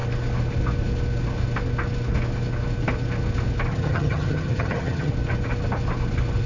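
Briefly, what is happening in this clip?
Commercial stacked tumble dryers running: a steady low motor-and-drum hum with a faint steady whine, and irregular light clicks and taps from the load tumbling in the drum.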